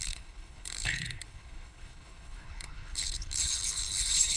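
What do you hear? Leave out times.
Fishing reel working a hooked fish: mechanical ratcheting of the reel.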